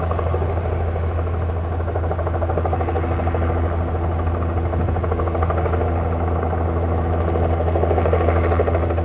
West Kingsdown, UK - World Superbikes 2002 ... Qual ...
World Superbikes 2002 ... Qual ... one point stereo mic to minidisk ...
27 July 2002, 11:00